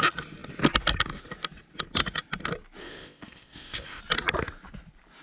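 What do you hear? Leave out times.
Footsteps of people climbing a steep trail: irregular crunches, scuffs and knocks of shoes on the ground.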